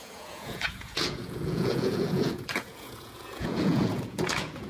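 Skateboard wheels rolling over the skatepark ground and ramp in two spells, with sharp clacks of the board: a pair about a second in, one near the middle and two more near the end.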